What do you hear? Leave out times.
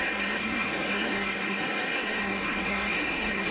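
Countertop blender running steadily at speed, puréeing a thick green tomatillo and chile salsa.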